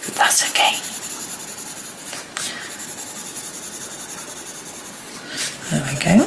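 Derwent Lightfast coloured pencil shading lightly on a colouring-book page, a faint scratchy rubbing. Soft murmurs come about half a second in and again near the end, and a single light click about two and a half seconds in.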